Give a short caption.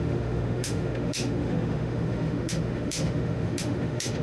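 Ratcheting PVC pipe cutter clicking as its handles are worked to cut through a PVC pipe.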